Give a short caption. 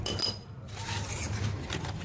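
Hand pruning shears cutting a mango branch: a few sharp metallic clicks of the blades.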